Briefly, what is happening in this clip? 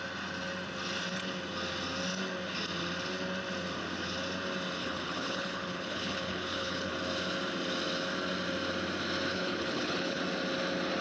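Tractor engine running steadily while its side-mounted mower cuts grass, with a steady whine over the engine noise. It grows gradually louder as the tractor approaches.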